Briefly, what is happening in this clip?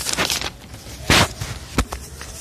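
Thin polythene carry bag crinkling as it is folded over and over by hand, with irregular crackles.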